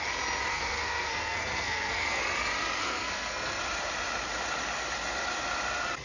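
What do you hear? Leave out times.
Electric paddle mixer whirring steadily as it stirs mortar in a bucket.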